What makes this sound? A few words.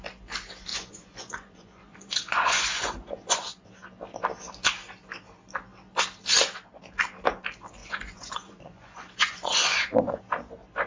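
chewing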